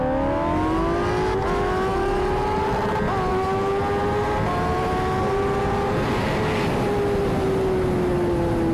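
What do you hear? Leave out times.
Sport bike engine at full throttle.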